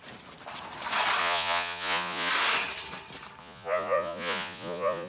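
Cattle-herding dogs barking and yipping in a quick run of short calls from about four seconds in. Before that come two loud bursts of hissing noise, the louder one about two and a half seconds in.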